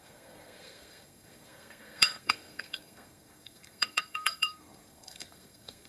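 Wooden spoon clinking against a small drinking glass of barbecue sauce, the glass ringing briefly after each knock: two clinks about two seconds in, then a quick run of about five clinks a couple of seconds later.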